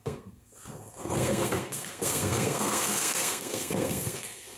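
Hands and scissors working at the packing tape on a large cardboard toy box: irregular rustling and scraping of cardboard, with one sharp knock about four seconds in.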